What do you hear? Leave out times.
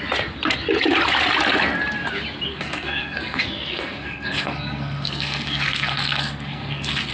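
Water being poured onto the soil of potted plants, splashing and trickling in spells.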